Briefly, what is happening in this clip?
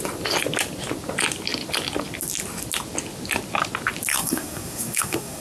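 Close-miked eating sounds of soft chocolate cream cake: wet chewing with frequent sharp mouth clicks and smacks, irregular throughout.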